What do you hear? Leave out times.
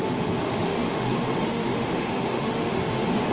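Steady road and engine noise heard inside a moving car's cabin.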